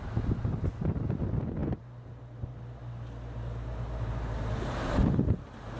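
Wind buffeting the microphone in an open-top Suzuki Jimny on the move, with the engine's steady low hum underneath. The wind noise grows louder to a strong gust about five seconds in.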